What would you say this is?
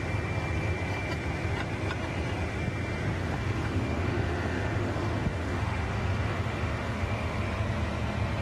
Sound effects > Objects / House appliances
microwave fan
This recording captures 3 different sounds. The first sound is the beep my microwave creates when turning on the integrated fan. The second sound is of a plate scraping on the surface of my stove-top while the fan whirs in the background. The final sound is the noise created when placing the iPhone directly above the ventilation output of the Microwave.
indoor, microwave, whir